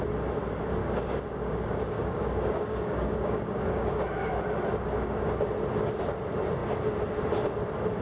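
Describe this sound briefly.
Kanto Railway Joso Line diesel railcar KiHa 102 under way, heard from inside just behind the driver's cab: a steady drone of engine and running gear with a few faint clicks from the wheels on the rails.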